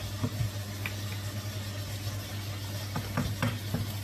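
Wooden spoon stirring in a pot of frying bacon and onions, knocking and scraping against the pot in a few sharp clacks, the loudest near the end, over a steady low hum.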